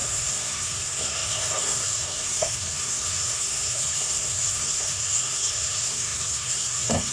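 Mutton and tomato masala sizzling steadily as it is sautéed in a pot and stirred with a wooden spatula, with potatoes frying in a wok alongside. A few light knocks of the spatula against the pot, near the middle and again near the end.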